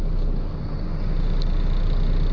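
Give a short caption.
Inside the upper deck of a moving Volvo ALX400 double-decker bus: a steady diesel engine drone and road noise.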